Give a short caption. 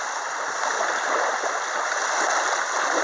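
Shallow river water rushing and splashing over rocks in riffles.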